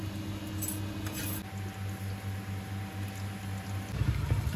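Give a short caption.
Street-stall ambience: a motor engine runs steadily under scattered clinks and taps of dishes and utensils.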